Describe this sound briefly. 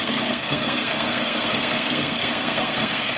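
Electric drill with a long bit boring into a cedar log.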